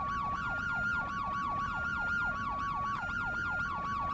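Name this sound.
ambulance siren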